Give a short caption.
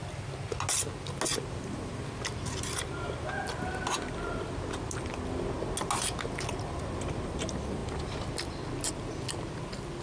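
Someone eating crispy fish-sauce-fried chicken tails: irregular sharp clicks and crunches of biting and chewing, over a steady low hum.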